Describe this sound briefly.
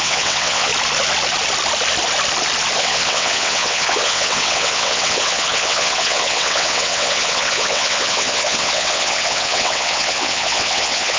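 Creek water trickling and running over shale ledges: a steady, even rush of water.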